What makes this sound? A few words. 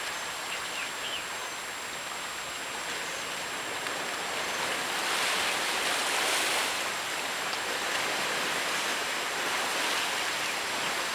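sea waves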